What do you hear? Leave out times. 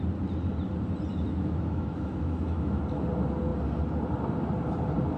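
Steady low hum and rumble of outdoor urban background noise.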